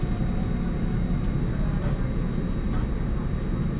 Taipei, Taiwan - Take the MRT
Inside the MRT train, Sony PCM D50 + Soundman OKM II